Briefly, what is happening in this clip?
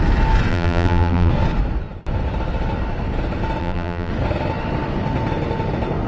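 Wind rushing over the microphone at riding speed, with the Kawasaki Ninja RR150's single-cylinder two-stroke engine running steadily underneath.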